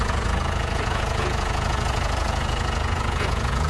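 A 4x4 jeep's engine runs steadily at low revs while the jeep creeps over rocks on a muddy trail, with a brief rise in revs near the end.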